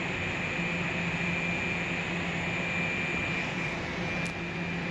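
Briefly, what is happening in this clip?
Steady machinery hum and hiss of an empty underground subway station, with a thin high whine over a low hum.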